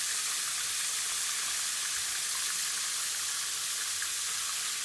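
Crab pieces frying in hot oil in a pan, a steady sizzling hiss, with a faint low hum underneath.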